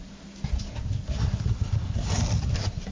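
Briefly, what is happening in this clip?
Hands handling trading cards in hard clear plastic holders and their cardboard box.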